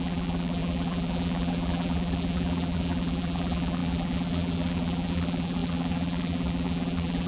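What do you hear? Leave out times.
Engine-driven circular sawmill running steadily while the carriage feeds a log through the big circular blade.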